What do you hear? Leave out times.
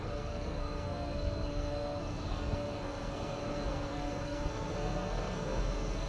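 A spinning chair-swing ride in motion: wind buffeting the microphone as the ride goes round, over a steady mechanical whine.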